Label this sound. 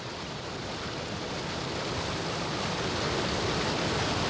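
stream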